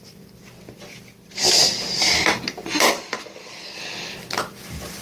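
Small handling sounds at a counter: a short breathy rustle, then a sharp click about three seconds in and a few lighter knocks.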